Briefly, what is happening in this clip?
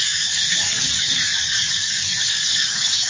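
Steady, high-pitched insect drone, several buzzing pitches layered together at an even level.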